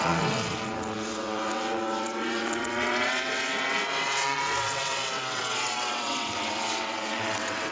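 Gasoline engine of a quarter-scale Sopwith Pup RC model biplane running in flight, a steady propeller drone whose pitch drifts slowly up and down.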